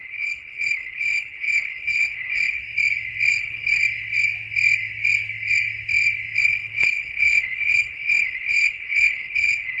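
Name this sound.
cricket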